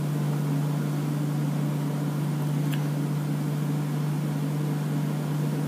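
Steady low machine hum with an even hiss over it, unchanging throughout, with one faint click about two and a half seconds in.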